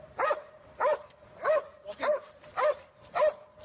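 A large dog barking steadily, about seven loud barks at an even pace of a little under two a second.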